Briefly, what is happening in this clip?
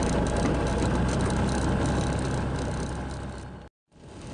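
Ultralight aircraft's engine and propeller running steadily through a takeoff on a snow-covered strip.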